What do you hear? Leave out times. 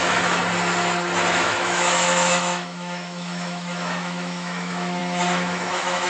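Palm sander with 80-grit paper running steadily on bare sheet steel, a steady hum under a scratchy sanding noise that swells and eases as it is pushed across the metal. The steel is being sanded to prepare it for paint.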